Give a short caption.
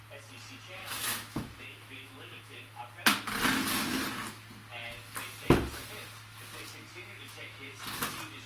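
A taped cardboard box being opened by hand: packing tape slit and pulled along the seam, with scraping and several sharp knocks of cardboard as the flaps are worked open. A steady low hum runs underneath.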